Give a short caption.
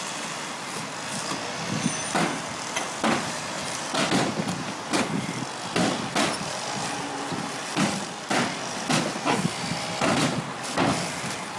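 Firefighter's axe chopping through plywood roof decking to cut a vertical ventilation hole.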